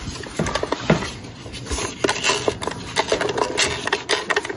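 Irregular small clicks and light metallic clinks from a vintage Westclox wind-up alarm clock being handled and checked to see whether it runs.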